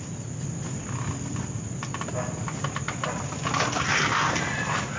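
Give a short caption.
Banana leaves rustling and snapping as they are pushed and pulled close to the microphone.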